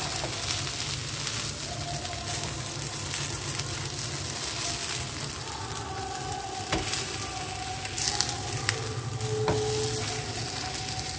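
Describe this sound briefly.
Oat pancakes frying in ghee on a nonstick tawa with a steady sizzle. A spatula scrapes under them and turns them over, with now and then a sharp tap on the pan.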